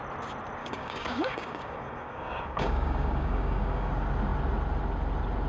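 A single sharp thud about halfway through, then a car engine idling with a steady low rumble.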